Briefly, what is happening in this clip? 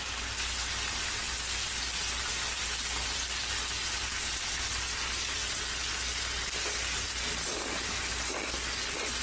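Strips of pork belly sizzling steadily in a frying pan, with scattered small pops of spitting fat.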